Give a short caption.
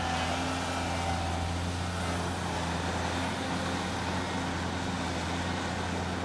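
Diesel engine of a Volvo crawler excavator running as a steady low hum while it digs and loads, with the loaded Shacman F2000 dump truck's diesel also running.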